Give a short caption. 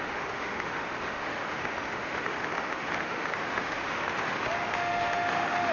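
Audience applauding steadily.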